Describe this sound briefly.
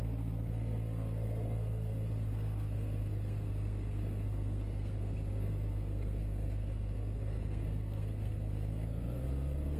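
Piper PA-18 Super Cub's 180 hp four-cylinder Lycoming engine and propeller running, heard from inside the cockpit while the aircraft taxis on grass.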